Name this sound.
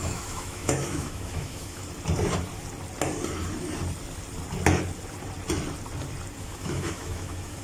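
stirring spoon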